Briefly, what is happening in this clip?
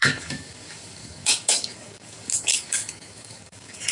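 Eggshells being tapped with a metal spoon and cracked open over a glass mixing bowl.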